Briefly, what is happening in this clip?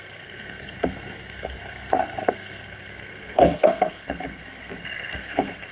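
Scattered clicks and knocks of plastic Lego bricks and a sticker sheet being handled and set down on a table, over a faint steady hum.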